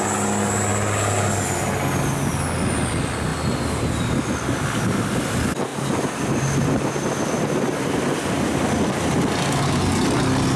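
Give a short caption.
Engine of a river barge running steadily, a layered low drone that shifts in pitch.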